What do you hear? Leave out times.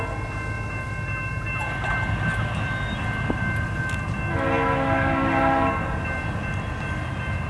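Norfolk Southern diesel freight locomotive's air horn blowing the grade-crossing signal.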